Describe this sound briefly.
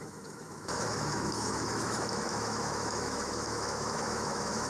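Small outboard motor running steadily, pushing an aluminum jon boat along the river.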